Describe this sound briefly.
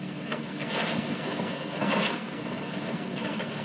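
Hirail rotary dump truck's engine running while its bed tips sideways and a load of dirt and mud slides out down the bank.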